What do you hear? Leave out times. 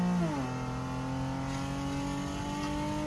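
The straight-piped 3.7-litre V6 of a 2011 Infiniti M37x, with catless downpipes and the muffler and resonator deleted, heard from inside the cabin while driving. It holds a steady drone at cruise.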